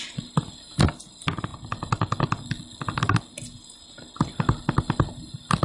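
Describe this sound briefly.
Irregular light taps and clicks of a stylus pen striking and writing on a tablet screen.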